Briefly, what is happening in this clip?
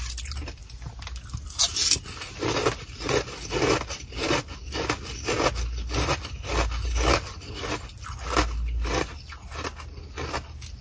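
A plastic spoon scraping and crunching through a frozen-together bag of Sonic nugget ice, breaking it up in quick repeated strokes, with crackling ice and crinkling plastic bag.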